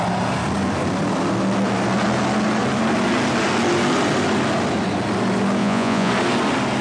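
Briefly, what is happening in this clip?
A pack of V8-engined BriSCA F1 stock cars racing around the oval, their engines running loud and steady.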